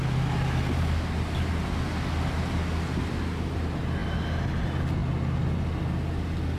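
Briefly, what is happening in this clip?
An old pickup truck's engine and road noise heard from inside the cab while it tows a loaded car trailer.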